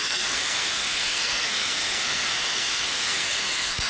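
Metabo W 650-125 125 mm, 650 W angle grinder switched on and free-running with no load: a loud, steady whirring hiss from its motor and helical-gear head.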